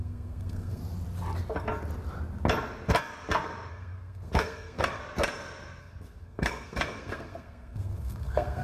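Irregular metal clanks and knocks, about eight sharp strikes with short ringing, from steel K-member spacers and bolts being handled and fitted to a car's underbody, over a steady low hum.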